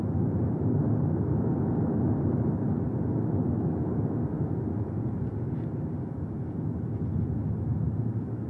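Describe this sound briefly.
Cumbre Vieja volcano erupting in Strombolian fashion, a steady low rumble from its lava-fountaining main vent.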